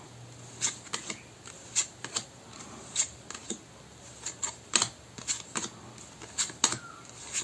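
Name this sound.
playing cards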